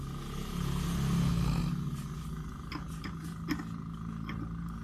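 A steady low mechanical hum with a louder rumble swelling about a second in, and a few light clicks as the greased CV joint is worked onto the drive shaft by hand.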